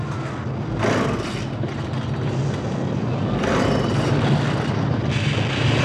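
Chainsaw engine running, revved up three times: about a second in, near the middle, and again near the end.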